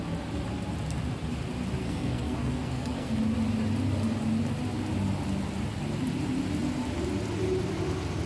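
Outdoor ambience recorded on a smartphone's built-in microphone: a steady low rumble with a faint hum that wavers in pitch, a little louder from about three and a half seconds in.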